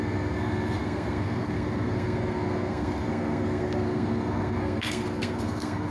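Steady low engine drone, as from the diesel of a boat moored alongside. About four and a half seconds in, a quick run of sharp clicks and taps sounds over it.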